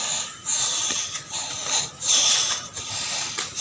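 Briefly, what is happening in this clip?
A person walking on a paved street.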